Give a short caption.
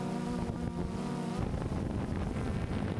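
Motors and propellers of a small camera drone running steadily, their whine stepping to a new pitch several times as the craft manoeuvres, with wind buffeting the microphone.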